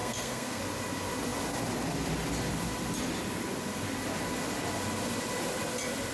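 Automatic carpet washing machine running, its row of rotating brush discs scrubbing wet, foamy carpet on the conveyor: a steady mechanical whir with a faint motor hum and a few light clicks.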